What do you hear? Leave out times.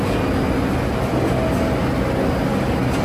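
New York City Subway train running through the station on the IRT 7th Avenue line, a steady rumble.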